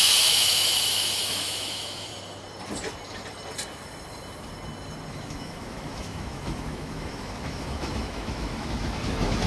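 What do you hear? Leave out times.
Old SNCB electric multiple unit.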